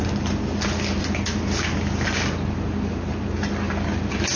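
Soft rustling and light clicks as a freshly cut foil booster pack wrapper and its trading cards are handled, with one sharp click near the end. A faint steady hum runs underneath.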